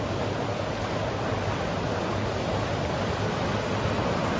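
Sea surf washing over a rocky shoreline: a steady, unbroken rush of water.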